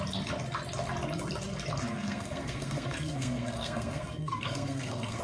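Kitchen tap running steadily, a thin stream of water splashing into a stainless steel sink.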